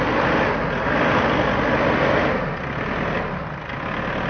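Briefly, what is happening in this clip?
Isuzu D-Max V-Cross pickup's diesel engine working hard while its tyres churn through loose sand.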